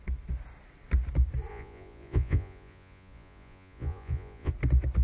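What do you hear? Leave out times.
Typing on a computer keyboard.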